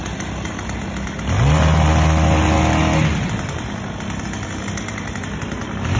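A petrol engine revs up and holds at high speed, drops back to a lower run, then revs up again near the end.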